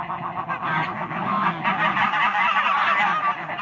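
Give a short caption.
A flock of African and Toulouse geese honking, many birds calling over one another in a constant clamour as the two groups meet at a wire fence.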